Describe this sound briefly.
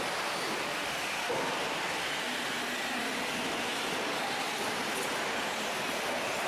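A pack of electric 4WD short course RC trucks racing on a dirt track: a steady, dense whine of motors and gears mixed with tyre noise, with no single sound standing out.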